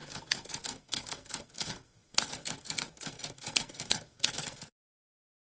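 Typewriter keys clacking in a fast, uneven run of strikes, with a brief pause about halfway through. It stops abruptly a little after four and a half seconds in.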